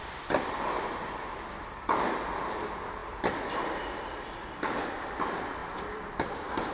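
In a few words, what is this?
tennis racquet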